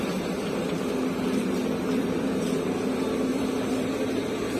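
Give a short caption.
Busy street ambience: people talking in the background over a steady hum of engine noise from traffic.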